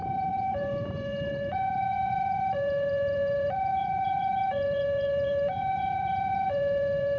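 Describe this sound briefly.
Indonesian railway level-crossing alarm sounding from its horn loudspeakers.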